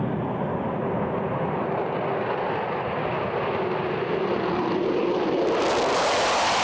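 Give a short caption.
F-22 Raptor's twin F119 turbofan jet engines roaring on a flypast.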